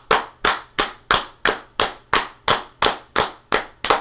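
One person clapping hands at a steady pace, about three claps a second.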